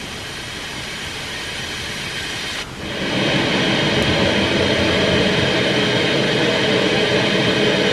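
Sound Oasis BST-80 sleep sound machine playing steady noise-like sleep sounds through its small speaker. About two and a half seconds in it switches to a louder, fuller track with a steady hum in it, and about a second before the end it switches back to a quieter, hissy one.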